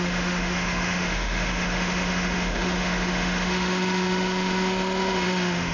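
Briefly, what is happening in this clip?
A Skip Barber formula race car's engine heard on board at racing speed, running at high revs. Its pitch drops sharply several times at gear changes and lifts.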